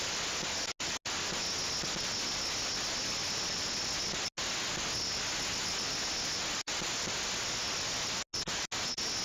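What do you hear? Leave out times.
Loud, steady static-like hiss from a toy quadcopter's onboard camera audio while it flies: the motors and propeller wash come through the tiny microphone as a wall of noise. It is broken by over a dozen short, sudden dropouts to silence.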